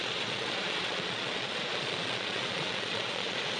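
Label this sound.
stream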